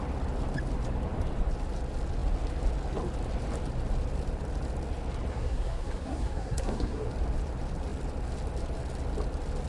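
Steady low rumble of a car's engine and tyres on a wet road, heard from inside the moving car.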